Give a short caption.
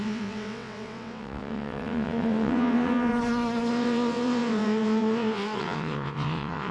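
Ford Escort Mk1 rally car engine revved hard at full throttle. Its pitch climbs, drops back and climbs again over several passes, with abrupt cuts between them.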